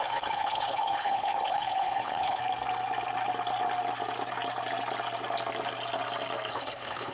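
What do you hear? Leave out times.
Steady running-water sound like a tap running, with a resonance that slowly sinks in pitch.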